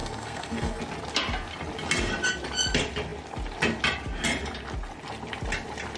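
Wooden spoon stirring in a large stainless steel stockpot and knocking against its side: a run of irregular knocks and clinks, some with a short metallic ring.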